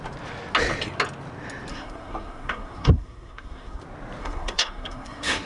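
Scattered metallic clicks and knocks of hand tools and a bolt being worked in by hand, with one heavier thump about three seconds in.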